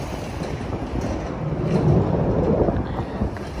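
Wind buffeting the microphone: a rough, uneven low rumble that swells around the middle and eases off again.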